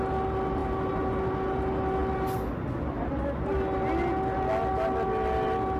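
Train horn sounding two long, steady blasts with a short gap between them, heard from inside the driver's cab over the constant rumble of the train running along the track.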